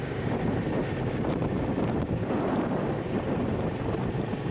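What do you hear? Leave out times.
Aprilia Caponord 1200's V-twin engine running under way at low road speed, its pitch rising and falling several times as the throttle opens and closes, with wind noise on the microphone.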